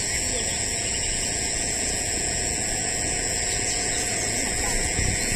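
Steady, high-pitched chorus of insects such as crickets, with a few low thumps about four and a half seconds in.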